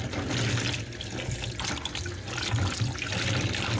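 Kitchen tap running into a plastic basin in a stainless-steel sink while a cloth rag is rinsed and squeezed by hand in the water, with uneven splashing.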